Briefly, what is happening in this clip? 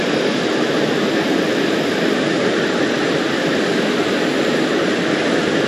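Steady rush of flowing water, an even noise with no rise or fall.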